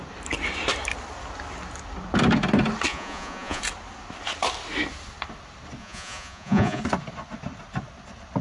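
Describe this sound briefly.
A removed Audi A8 headlight unit's plastic housing being handled and set down, knocking and clattering against the floor.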